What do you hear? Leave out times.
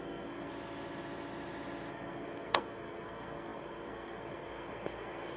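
Excavator's diesel engine running steadily as it lifts a framed wall upright.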